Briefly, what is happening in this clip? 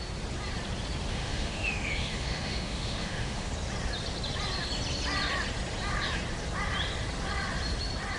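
Woodland ambience: many short, quick bird chirps and calls over a steady low rumble.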